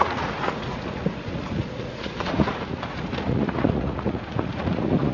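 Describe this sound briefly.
Wind buffeting the microphone of a moving car, with tyre noise from a gravel road.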